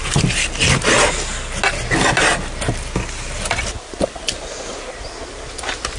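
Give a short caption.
Cooking preparation: utensils and dishes knocking and clicking at an irregular pace.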